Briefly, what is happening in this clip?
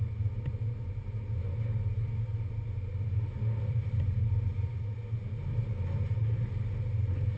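Low, continuous rumble of a passenger ferry under way: engine drone mixed with wind buffeting the camera on the open deck.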